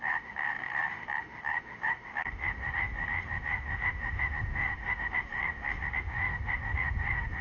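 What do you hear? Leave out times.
Dense chorus of frogs calling, many voices merging into a fast, unbroken pulsing trill.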